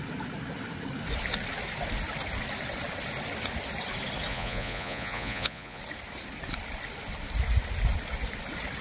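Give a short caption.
Shallow stream trickling over stones, a steady watery hiss whose level shifts abruptly a few times. It grows louder.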